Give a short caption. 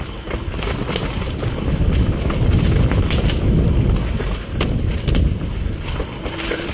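A mountain bike rolling fast down a rough dirt trail, heard as a loud rumble with wind buffeting the microphone. Frequent sharp knocks and rattles come as the bike hits roots and rocks.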